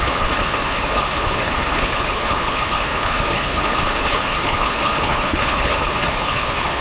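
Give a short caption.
Low, steady hiss with a faint, steady high whine: room tone picked up by a webcam microphone.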